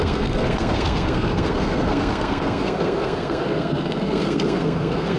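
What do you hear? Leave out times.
Mountain bike rolling over stone steps and cobbles, its tyres, suspension and frame rattling on the stones.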